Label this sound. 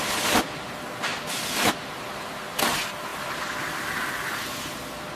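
hiss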